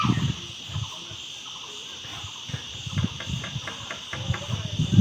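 Steady high-pitched outdoor insect chorus, with a quick run of clicks about three seconds in and a few low rumbles.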